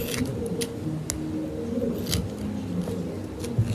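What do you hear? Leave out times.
A coin scraped against a rock in a few short, scratchy strokes, testing whether the rock is soft enough to be scratched.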